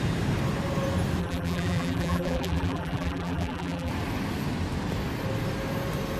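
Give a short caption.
Vehicle engine and road noise heard from inside the vehicle as it drives.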